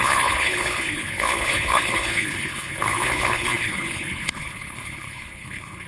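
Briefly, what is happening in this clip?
Racing ATV engine revving up and easing off again and again as the quad is ridden hard over rough trail, heard from a helmet-mounted camera.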